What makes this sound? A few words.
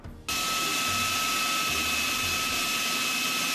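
food processor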